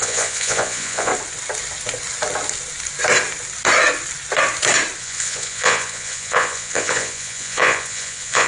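A spatula stirs and scrapes mashed-potato filling around a frying pan over a faint sizzle. Sharp knocks and scrapes of the spatula against the pan come irregularly, and more often and louder in the second half.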